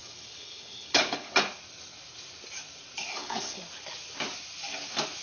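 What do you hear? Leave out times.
Chicken pieces frying in masala in a metal kadhai, sizzling steadily while a steel spatula stirs and scrapes against the pan.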